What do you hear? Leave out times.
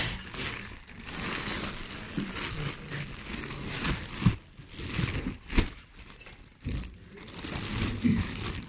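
Plastic bags and fabric crinkling and rustling as hands rummage through a crate of textiles, in irregular bursts with short pauses.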